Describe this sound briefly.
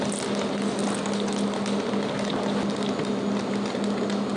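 Water boiling in a stainless steel pot.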